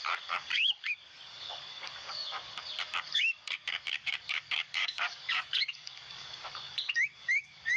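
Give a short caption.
Javan myna singing vigorously: bursts of rapid, scratchy chattering and squawking notes with short pauses between them, over a steady high-pitched tone.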